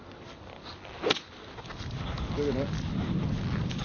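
A golf iron strikes the ball once, a single sharp crisp click about one and a half seconds in, on a hook shot. It is followed by a low rumbling from footsteps on grass, building toward the end.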